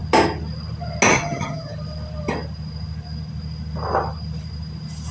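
Glassware and a ceramic plate clinking as drinks and food are set down and shifted: a few separate knocks, the loudest about a second in, with a short ringing after it. A steady low hum and a thin high whine run underneath.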